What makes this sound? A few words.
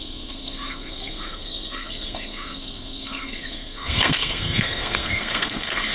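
paper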